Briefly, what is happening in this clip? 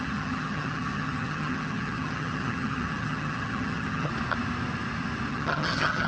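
Rheem rooftop gas heating unit starting a heat call.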